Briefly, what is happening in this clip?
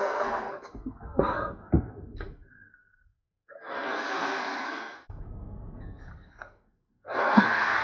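A person blowing up a latex balloon by mouth.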